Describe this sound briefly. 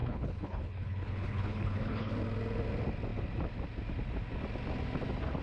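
Yamaha XT1200Z Super Ténéré's parallel-twin engine running under way, with wind buffeting the microphone.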